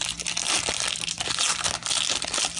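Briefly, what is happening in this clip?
Foil wrapper of a football trading card pack being torn open and crinkled by hand.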